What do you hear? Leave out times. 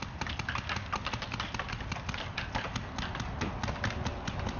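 Mechanical paintball markers firing from several players at once.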